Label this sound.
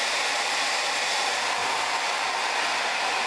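hair dryer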